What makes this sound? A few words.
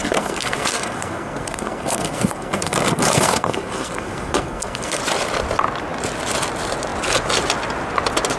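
handling gear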